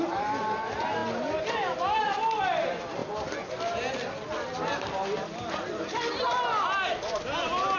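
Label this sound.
voices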